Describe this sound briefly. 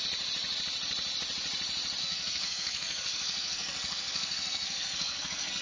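Large circular saw blade driven by a stationary engine ripping through coconut-palm wood.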